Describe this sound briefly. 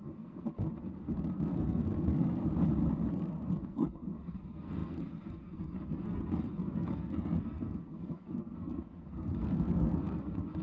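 Snowboard sliding and carving over packed snow, heard through a camera mounted on the board: a loud, rough scraping rumble that swells and eases as the board turns back and forth.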